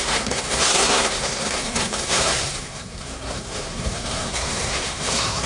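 Wrapping paper rustling and crinkling as a wrapped item is unwrapped by hand, in uneven bursts that are loudest about half a second in.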